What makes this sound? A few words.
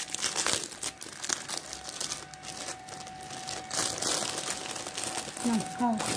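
plastic wrap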